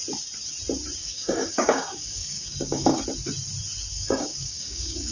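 A spatula stirring and scraping a chunky vegetable and boiled-potato filling around a nonstick frying pan. About eight soft, irregular scrapes and knocks sound over a steady faint hiss.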